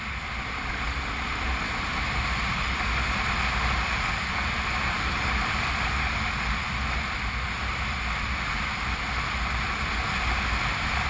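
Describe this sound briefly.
Honda Transalp V-twin motorcycle riding at speed on a gravel track: a steady rush of wind and tyre noise over the engine.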